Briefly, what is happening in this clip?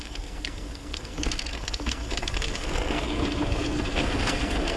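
Mountain bike riding down a rough dirt trail: continuous rattling and clattering of the bike over the ground, with a steady low rumble throughout.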